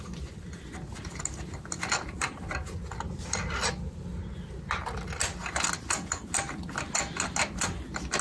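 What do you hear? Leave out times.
A 3/8-inch ratchet clicking in short irregular runs with small metallic taps and rattles, as a 5/8-inch spark plug socket on an extension loosens a spark plug from the engine.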